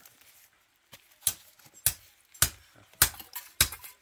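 A steady series of sharp knocks, about one every 0.6 seconds, starting after a short lull about one and a half seconds in.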